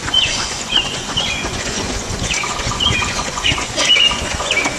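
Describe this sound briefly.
Footsteps of runners slapping the asphalt road as they pass.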